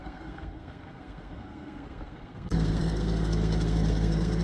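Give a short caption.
Heavy-machinery diesel engine running steadily.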